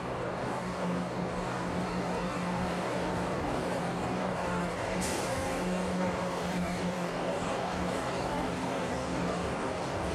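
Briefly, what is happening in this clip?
A CN freight train passing at speed.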